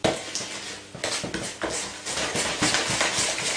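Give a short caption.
Spatula stirring egg into creamed butter and sugar by hand in a mixing bowl: a continuous wet scraping, broken by frequent knocks of the spatula against the bowl.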